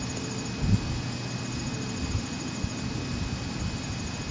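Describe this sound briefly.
Outdoor ambience with no siren sounding: wind rumbling on the microphone over a steady, high-pitched insect buzz.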